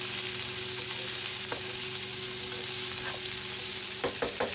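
Chopped onions and red bell pepper sizzling in hot oil in a nonstick frying pan, stirred with a plastic spatula. Near the end, about four quick sharp knocks of the spatula against the pan.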